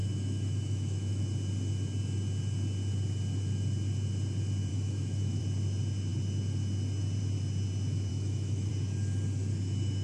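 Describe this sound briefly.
Steady engine drone inside an airliner cabin in flight: a strong, even low hum with a rushing noise and faint, steady high-pitched whines over it.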